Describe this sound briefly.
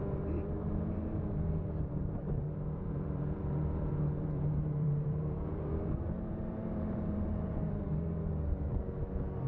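Snowmobile engine running under load while towing a sled through snow, heard close up from the machine itself.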